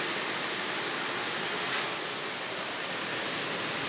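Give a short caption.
Steady rushing machine noise, like a fan or blower running, with a few brief clicks.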